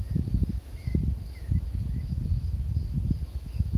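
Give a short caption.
Wind buffeting the microphone in uneven gusts, the loudest sound. Underneath, a faint steady insect trill runs high above.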